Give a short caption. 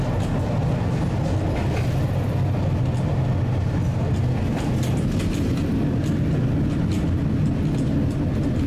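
Tram running along the track, heard from on board: a steady rumble of steel wheels on rails with a few short clicks.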